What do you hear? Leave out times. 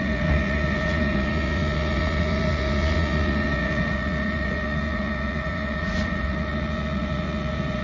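Combustion blower fan of an HTP UTF 80 gas boiler running steadily and much quieter, a constant whine over a low hum. Its shaft has been oiled and re-centred, so the blades no longer hit the housing.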